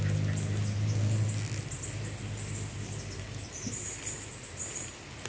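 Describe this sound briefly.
Native boar grunting while it feeds from a metal pan.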